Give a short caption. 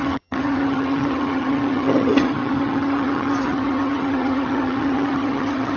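Steady hum of an induction cooktop's fan and coil under a kadai of simmering vermicelli.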